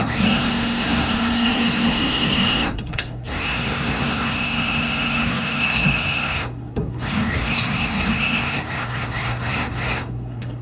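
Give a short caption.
Cordless drill driving a screw into drywall to open a hole for a wall anchor. The motor whine rises in pitch at each start: a few short trigger pulls, two longer steady runs.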